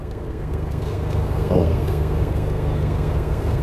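Car driving along a road, heard from inside the cabin: a steady low hum of engine and tyres.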